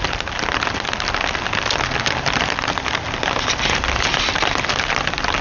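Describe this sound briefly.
Rain falling on paving stones, a dense steady patter of drops.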